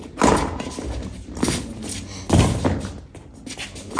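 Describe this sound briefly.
Badminton rackets striking a shuttlecock in a rally.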